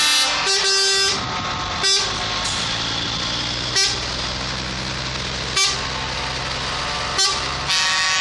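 Air horns of semi-truck tractor units honking as a convoy drives past, over the drone of their diesel engines. A long horn blast opens, a second shorter blast follows about half a second in, then short toots come roughly every two seconds, and another long horn starts near the end.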